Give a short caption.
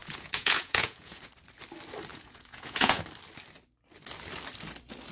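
Clear plastic bag crinkling and rustling as hands pull it off a packaged inverter.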